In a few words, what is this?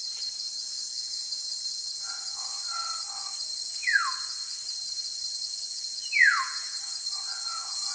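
birds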